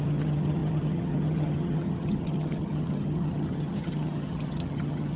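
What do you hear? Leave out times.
Outdoor propane burner under a stainless steel boil pot, running with a steady low hum as the water heats.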